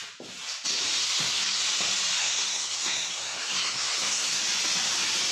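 Firework rocket motor igniting about half a second in and burning with a loud, steady hiss as it sprays sparks.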